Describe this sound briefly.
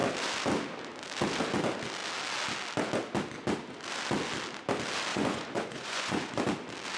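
Aerial fireworks display.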